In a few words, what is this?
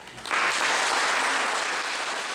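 applause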